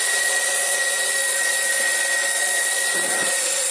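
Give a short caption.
Electric drill spinning an abrasive disc while a knife blade made from a file is ground against it to sharpen the edge.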